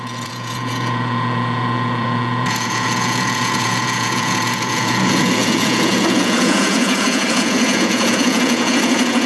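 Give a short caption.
Drill press running with a half-inch twist bit boring through steel angle iron: a steady motor hum with the grinding and scraping of the bit cutting the metal.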